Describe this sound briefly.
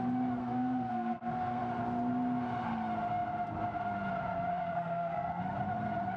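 Nissan 370Z's tyres squealing in one long unbroken skid, with the stability control (ESP) switched off. Its 3.7-litre V6 sounds underneath, the revs rising and falling a few times, heard from inside the cabin.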